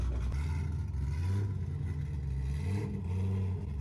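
Loud car V8 engine revving in several pulses as a C5 Corvette pulls out with a deep exhaust note.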